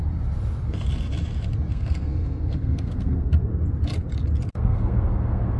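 Light metallic clinks and rattles of tools and a steel jack stand being handled, a few scattered clicks over a steady low rumble. The sound drops out for an instant near the end.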